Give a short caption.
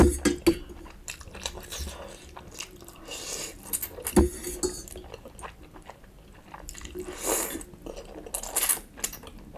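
Close-miked eating sounds: soupy noodles slurped and chewed, with many short wet clicks and a fork clinking against the bowls.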